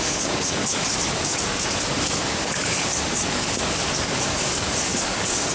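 Marker pen writing on a whiteboard: a faint run of brief scratchy strokes as words are written.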